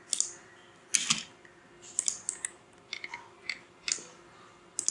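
Computer keyboard keystrokes and mouse clicks: about a dozen short, irregular clicks, some in quick runs, with no speech.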